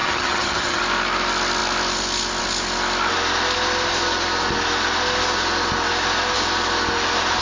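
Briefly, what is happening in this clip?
Tornador air cleaning gun blasting compressed air into a fabric car floor mat, a loud steady hiss with a fast flutter.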